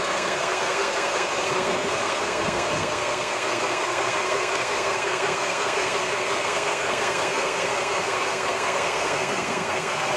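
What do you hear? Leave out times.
Scania fire engine's diesel engine idling steadily.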